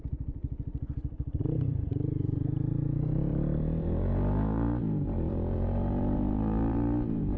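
Lifan KPM 200's single-cylinder engine, fitted with an aftermarket exhaust, ticking over with a lumpy beat, then revving up as the motorcycle pulls away about one and a half seconds in. It climbs in pitch through the gears, with a short dip at each upshift about halfway through and again near the end, then runs on steadily.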